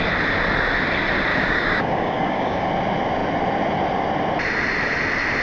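Steady rush of a tiered waterfall pouring into a swimming pool. Its tone changes abruptly about one and a half and four and a half seconds in.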